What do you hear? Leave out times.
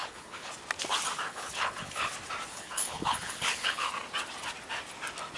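Two dogs, a Siberian husky and a brown short-haired dog, play-fighting: heavy panting mixed with irregular scuffles of paws and bodies on concrete.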